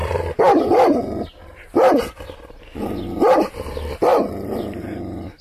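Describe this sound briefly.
Kangal shepherd dog barking angrily: deep barks repeated in quick runs of several at a time with short pauses between, continuing throughout.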